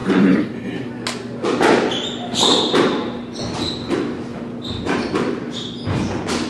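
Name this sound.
squash ball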